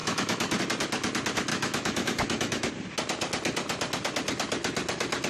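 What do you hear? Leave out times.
AK-47-type assault rifles (AK-47 / AMD-65, 7.62×39 mm) firing long bursts of fully automatic fire, shots running together in a rapid, near-continuous rattle.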